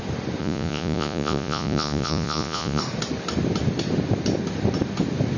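Hand hammer tapping on a steel rod held in locking pliers: a quick, even run of light metallic strikes, about four a second, each with a short ring. The taps start about half a second in and stop shortly before the end, over a steady low rumble.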